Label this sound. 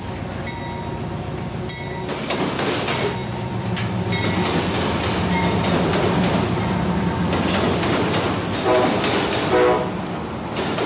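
freight train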